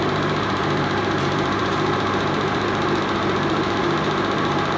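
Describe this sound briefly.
Film projector running steadily.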